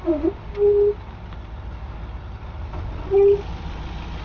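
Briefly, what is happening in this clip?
Ford wrecker's engine idling with a steady low rumble.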